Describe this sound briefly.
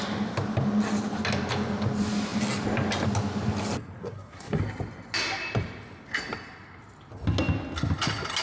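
Ratchet wrench undoing the bolts of a viscous coupler mount under a car.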